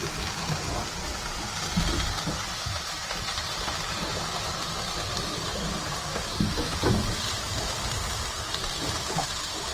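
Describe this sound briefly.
Food frying in a pan: a steady sizzling hiss with a few faint clicks.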